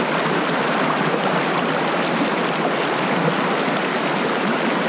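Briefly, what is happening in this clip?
Mountain stream water rushing and splashing over rocks right at the microphone: a loud, steady rush with no let-up.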